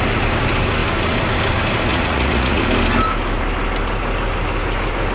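A vehicle engine idling with a steady low hum and rumble.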